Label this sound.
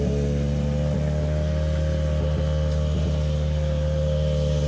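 car engine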